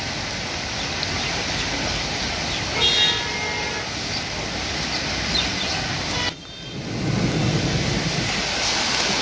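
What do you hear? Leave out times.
Traffic on a flooded road: a steady rush of water and vehicles running through it, with vehicle horns tooting briefly several times.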